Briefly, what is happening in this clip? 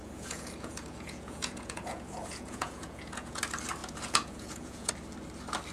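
Puppies' paws and claws pattering and scratching on carpet and hard surfaces, with scattered light clicks and rustles, over a steady low hum.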